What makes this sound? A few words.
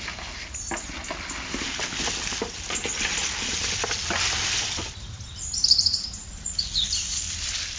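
birds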